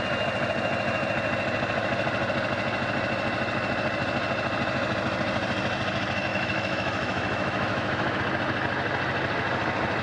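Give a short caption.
Scania R500 V8 diesel truck engine running.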